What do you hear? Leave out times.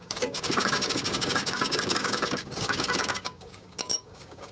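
Ratchet wrench clicking in fast runs as a 13 mm 12-point hub bolt is backed out.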